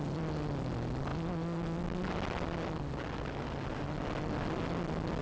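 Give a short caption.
Quadcopter motors and propellers humming steadily, heard from the onboard camera, the pitch wavering up and down as the throttle is worked.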